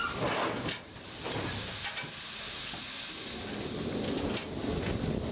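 Steam locomotive hissing steadily as the train rolls slowly, with a low rumble building under it about two-thirds of the way through.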